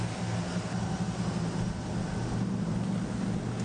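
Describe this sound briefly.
Motor yacht underway: a steady low engine drone under the rush of its churning wake, with wind buffeting the microphone.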